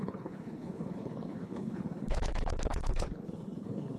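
Five-horsepower single-cylinder go-kart engines running as karts race by on a dirt track. About two seconds in, a kart passes close and its engine turns loud and pulsing for about a second.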